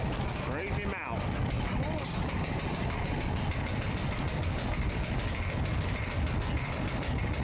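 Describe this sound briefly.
Wild mouse roller coaster car climbing the chain lift hill: a steady, loud mechanical rattle of the lift, mixed with voices and fairground noise. The sound grows a little duller in its upper range near the top of the climb.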